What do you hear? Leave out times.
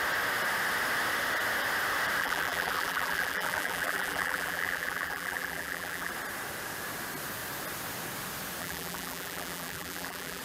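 A model jet's TJ74 kerosene turbine and the rush of air, heard from the camera on board.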